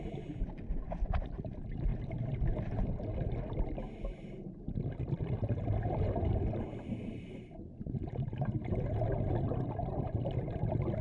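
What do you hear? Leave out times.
A scuba diver breathing through a regulator underwater.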